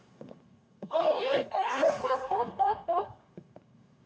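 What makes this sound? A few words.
man's voice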